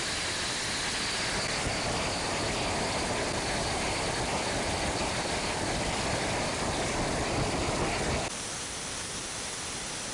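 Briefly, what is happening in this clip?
Homemade air-breathing jet engine with a stainless-steel de Laval nozzle running, its exhaust making a loud, steady rushing hiss.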